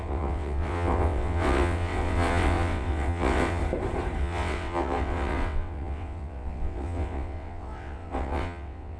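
Running noise of a Toei Mita Line 6500-series electric train heard inside its cab, a steady rumble with wheel clicks over rail joints as it slows. It is loudest in the first half, while a train passes on the next track, and it eases off as the train slows.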